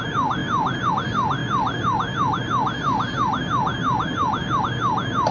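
Weather alert radio alarm sounding for a NOAA Weather Radio required weekly test: a siren-like tone that sweeps downward about three times a second. Near the end a second radio joins in with fast, even beeping.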